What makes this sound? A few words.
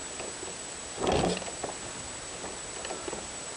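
thump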